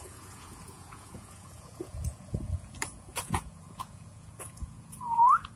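A person gives one short whistle that rises in pitch near the end, calling the dog. A few scattered taps and clicks come before it.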